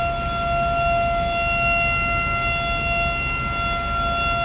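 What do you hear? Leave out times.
Quarry warning siren holding one steady, unchanging tone, the alert sounded before a blast is fired.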